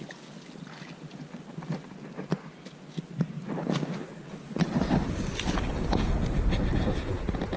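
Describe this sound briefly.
Magnet-fishing rope hauled in by hand and a long rusty iron bar dragged up out of the river through the bank grass: rustling, scattered clicks and knocks, and water sloshing. The sound builds.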